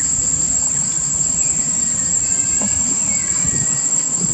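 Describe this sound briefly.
Steady high-pitched drone of insects.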